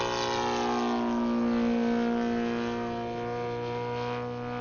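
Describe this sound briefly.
Saito FG57TS four-stroke twin-cylinder gas engine and propeller of a model aerobatic biplane in flight.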